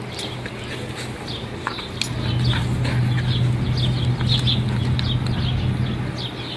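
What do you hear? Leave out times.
Heeler-shepherd cross dogs play-wrestling.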